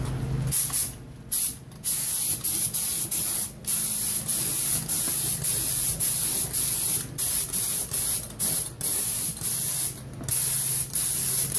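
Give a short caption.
Gravity-feed air spray gun hissing as it sprays clear coat, in long stretches with several short breaks where the trigger is let off. A low steady hum runs underneath.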